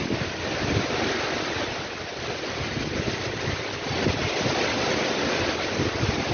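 Wind buffeting the microphone over the steady wash of sea waves on the shore.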